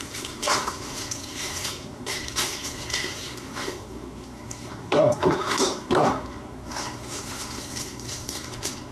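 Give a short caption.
Hands handling small plastic drone parts and packaging in a carrying case: scattered clicks and light rustling.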